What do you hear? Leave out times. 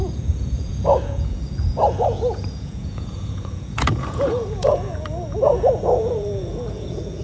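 A dog howling and whining in wavering, drawn-out calls, in several bouts.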